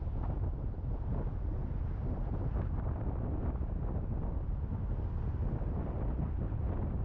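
Wind rushing over the microphone of a camera on a moving car, mixed with the car's road noise: a steady, deep rumble with no breaks.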